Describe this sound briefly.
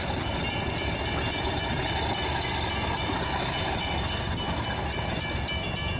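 Fillmore & Western passenger train rolling past a grade crossing: the diesel locomotive's engine and the cars' wheels running over the rails, with the crossing signal's bell ringing steadily.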